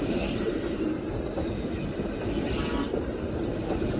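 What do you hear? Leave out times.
Railway carriages rolling past at close range: steel wheels on the rail and the bogies make a steady heavy rumble.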